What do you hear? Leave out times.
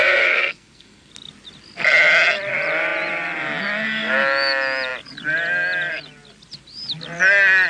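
Several sheep bleating over and over, long wavering calls one after another.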